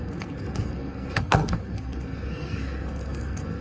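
Scissors snipping through adhesive-backed felt strip: a few short, sharp clicks, the loudest about one and a half seconds in, over a steady low background hum.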